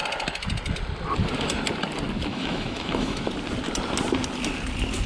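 Mountain bike riding on a dirt trail: tyre noise, scattered clicks and rattles from the bike, and wind buffeting the microphone. A rapid, even ticking is heard briefly at the start.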